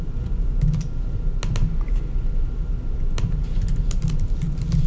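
Typing on a computer keyboard: irregular key clicks over a low, steady hum.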